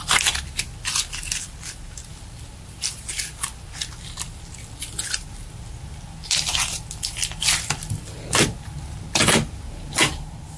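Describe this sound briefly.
Glossy slime being squeezed and pulled out of a plastic zippered pouch: crinkling plastic mixed with sticky crackling and popping of the slime.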